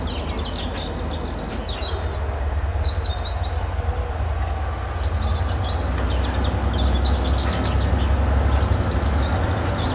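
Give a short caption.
Birds chirping and singing throughout.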